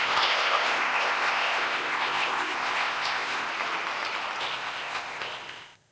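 Concert audience applauding, a dense steady clapping that thins a little near the end and then cuts off abruptly.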